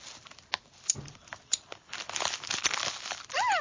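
Scattered small crinkles and clicks of a candy packet being handled while gummy candies are chewed. Near the end a child gives a short hummed 'mmm' that falls in pitch.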